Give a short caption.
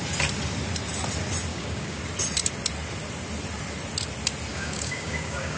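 Small metal parts and hand tools clinking: scattered light metallic clicks and jingles as nuts, washers and a wrench are handled around an AC compressor clutch, over a steady low rumble of traffic.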